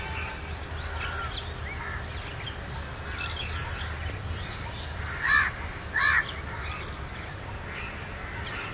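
Birds calling all around: a busy mix of short chirps, with two louder, harsh calls in quick succession about five and a half seconds in, over a steady low rumble.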